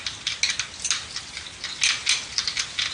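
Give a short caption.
Metal spoon stirring blue food colouring into icing-sugar glaze in a small glass bowl, clinking against the glass in quick, repeated strokes.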